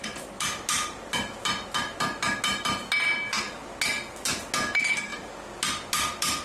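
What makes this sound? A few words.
hammer and anvil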